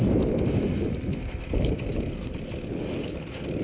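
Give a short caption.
Wind buffeting the camera microphone: a rough, fluctuating low rumble.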